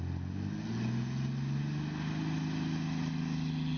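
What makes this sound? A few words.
SUV engine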